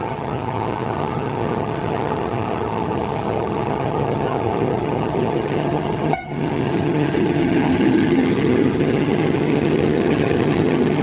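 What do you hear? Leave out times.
Malayan Railway freight train with diesel locomotives and a short rake of empty BCF flat wagons rolling past: a loud, steady rumble of steel wheels on the rails.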